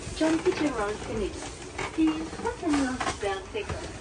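Indistinct voices of people talking in the background, over a low rumble of room noise.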